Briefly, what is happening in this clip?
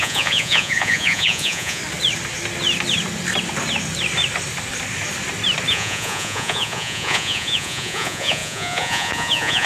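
Domestic chickens clucking.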